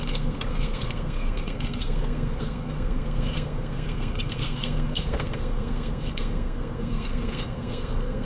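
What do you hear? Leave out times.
Whittling knife slicing thin shavings from a basswood figure: a run of short, irregular scraping cuts with crisp clicks.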